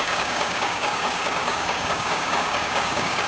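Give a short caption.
20 hp Aultman-Taylor steam engine running steadily under belt load, with a regular rhythmic beat.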